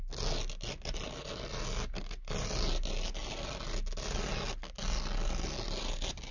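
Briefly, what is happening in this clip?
Velcro strips being pulled apart one after another: a continuous ripping with short breaks between pulls.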